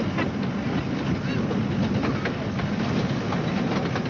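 Miniature railway carriage running along the track: a steady rumble from the wheels on the rails, with frequent irregular clicks.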